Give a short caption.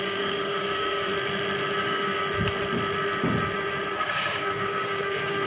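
Electric drain-cleaning machine running, its motor turning a spiral snake cable to clear a blocked drain. A steady hum that starts suddenly.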